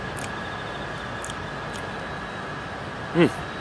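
Steady outdoor background noise with a faint steady high tone under it, then a man's short appreciative "mmm" near the end as he tastes the cigar smoke.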